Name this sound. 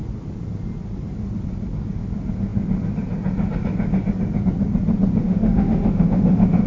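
steam train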